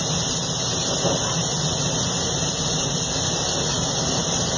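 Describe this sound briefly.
Anest Iwata Classic Plus spray gun hissing steadily as compressed air atomises paint, over a steady low hum.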